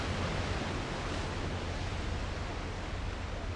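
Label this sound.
ocean surf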